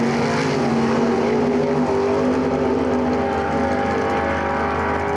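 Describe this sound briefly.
A front-engine dragster's engine running loudly and steadily while the car waits at the starting line.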